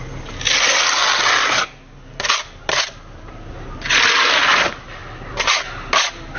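A flat putty blade scraping across wet rustic texture putty on a wall in two long strokes of about a second each, levelling the joint between two textured patches. Short sharp knocks come between the strokes.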